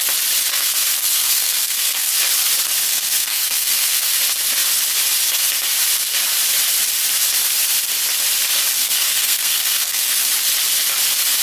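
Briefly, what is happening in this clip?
Bacon and sliced onion sizzling steadily in a frying pan, stirred with wooden chopsticks that click and scrape against the pan now and then.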